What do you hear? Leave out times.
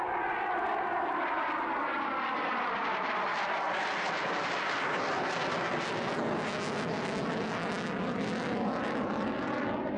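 Loud, continuous jet noise from a JASDF F-15 fighter's twin turbofan engines as it flies display manoeuvres.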